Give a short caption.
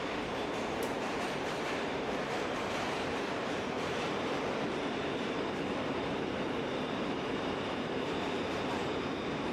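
A New York City subway car running through a tunnel, heard from inside the car: the steady noise of the wheels on the rails and the running gear, with a faint high whine above it.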